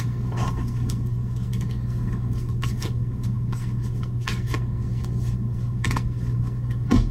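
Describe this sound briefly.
Baseball trading cards being handled and sorted by hand: cards sliding and rustling against each other, with scattered sharp taps and clicks as cards and stacks are set down on the table.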